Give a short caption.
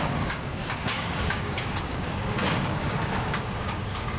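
Double-stack container freight cars rolling past at close range: a steady low rumble of steel wheels on rail, with a scatter of sharp clicks and knocks from wheels and couplers.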